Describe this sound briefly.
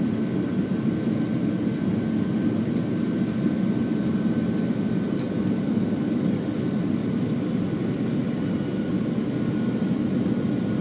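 Steady jet airliner cabin noise in flight: an even engine and airflow roar with a few faint steady whining tones above it.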